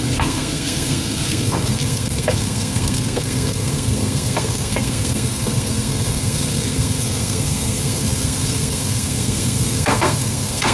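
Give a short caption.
Pork belly and onion sizzling in a frying pan, stirred with a wooden spatula that scrapes and knocks against the pan now and then.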